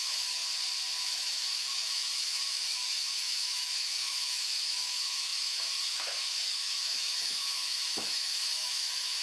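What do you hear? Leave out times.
Sheep-shearing handpieces running at several stands at once, a steady high whirring hiss with a faint constant hum beneath it.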